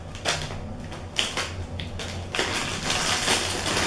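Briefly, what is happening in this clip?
Plastic wrapper of a chocolate lollipop crinkling as it is unwrapped.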